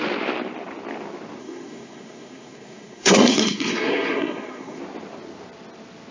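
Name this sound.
rifle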